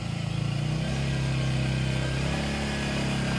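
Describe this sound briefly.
A Yamaha R15 sport bike's single-cylinder engine running at low revs as it picks its way slowly over a rough, rocky track, growing louder as it comes closer.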